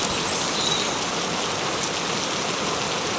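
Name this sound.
rain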